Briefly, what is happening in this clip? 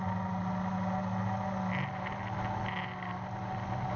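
Multirotor drone's electric motors and propellers buzzing steadily in flight, recorded from the drone's own onboard camera, the pitch wavering slightly as the motors adjust speed.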